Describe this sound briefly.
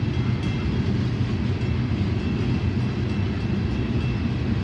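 Freight train passing.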